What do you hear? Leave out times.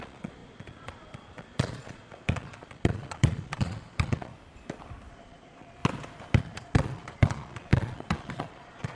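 A football being kicked back and forth in quick passes on a hard court.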